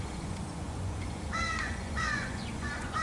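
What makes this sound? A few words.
crow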